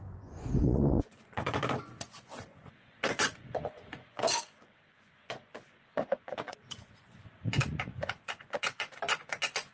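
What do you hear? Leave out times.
Spanners clicking and clinking on metal as the level sensor's small nut is undone.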